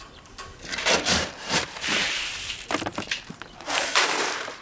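Dry grain feed poured from a container into a plastic feed pan, hissing in two pours about two seconds in and again near the end, with scattered clicks and rustles before.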